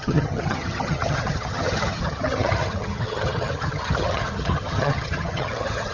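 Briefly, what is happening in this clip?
Shallow river water splashing as a person and a dog wade through it, with a few sharper splashes, over a steady low rumble of wind on the microphone.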